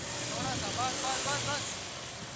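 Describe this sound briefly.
Motorcycle engine running steadily at low speed with wind and road noise as the bike rolls along.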